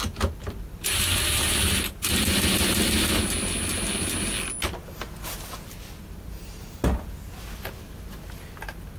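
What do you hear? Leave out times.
Small clicks, ticks and taps of hand work on a chainsaw's ignition parts.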